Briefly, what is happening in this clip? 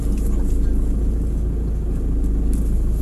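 Steady low rumble with a constant mechanical hum, like a running engine, holding level throughout with a few faint clicks.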